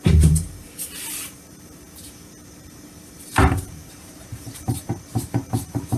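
Handling knocks on a wooden soap cutter as a loaf of cold process soap is set in place: a dull thump near the start, one sharp knock about three and a half seconds in, then a quick run of light clicks and taps.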